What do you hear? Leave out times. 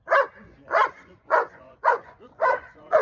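A Doberman barking at a decoy in protection training.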